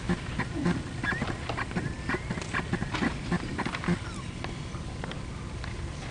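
Room noise before a piano piece: scattered small clicks, knocks and rustles, with a couple of brief squeaks in the first half, and no piano playing.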